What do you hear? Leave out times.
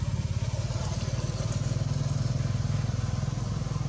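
A motor engine running steadily nearby, with a low, even throb that does not change.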